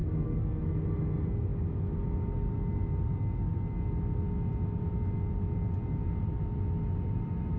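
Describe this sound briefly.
Airliner cabin noise heard from a window seat over the wing during final approach.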